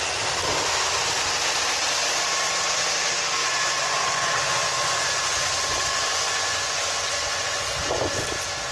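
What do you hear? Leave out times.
New Holland T7.170 tractor's diesel engine working steadily under load while pulling a tine stubble cultivator through wheat stubble.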